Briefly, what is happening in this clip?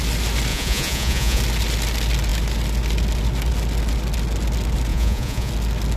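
Car interior noise at highway speed: a steady low engine and road rumble, with rain hitting the windshield.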